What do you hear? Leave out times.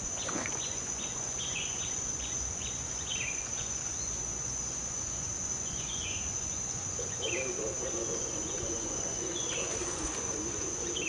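Tropical forest insects.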